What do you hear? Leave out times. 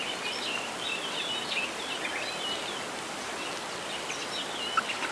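A wooden safety match flaring into flame with a short hiss just after being struck on the matchbox striker. Small birds chirp in the background while it burns.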